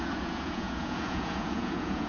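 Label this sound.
jet airliner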